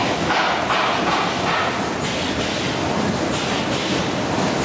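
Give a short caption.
Food packaging line machinery running: a loud, steady mechanical clatter made up of many rapid clicks and knocks, with the packing machine and conveyor working continuously.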